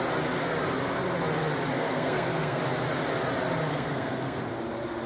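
MotoGP race bikes passing at high revs: several engines blended together, their pitches sliding down as the bikes go by. The sound eases slightly about three and a half seconds in.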